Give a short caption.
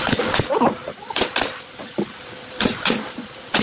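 Pneumatic brad nailer firing nails into the mitred corners of a pine frame.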